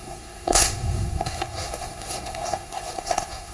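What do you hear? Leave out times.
A cardboard trading-card box being handled and opened.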